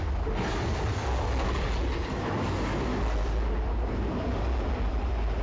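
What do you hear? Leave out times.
Big Thunder Mountain Railroad mine-train roller coaster rattling along its track, heard from inside the moving car. The noise is loud and continuous.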